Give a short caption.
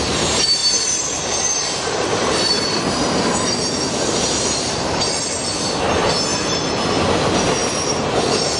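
Norfolk Southern mixed freight train rolling past at close range: a steady rumble of wheels on rail, with thin high wheel squeals and clacking over rail joints.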